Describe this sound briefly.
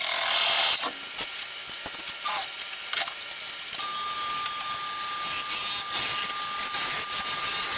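Turning gouge cutting a spinning wood-and-acrylic blank on a lathe: a loud hissing scrape in long passes, broken by several short pauses, over a steady whine.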